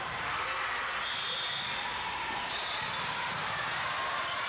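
Volleyballs being hit and bouncing on the court in a large, echoing gym, over a steady din of players' voices and shouts.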